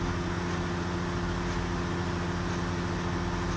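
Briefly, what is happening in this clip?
A steady mechanical hum with a low rumble, unchanging throughout.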